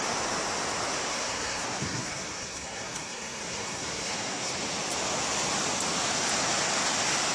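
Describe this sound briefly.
Ocean surf breaking and washing up a sandy beach.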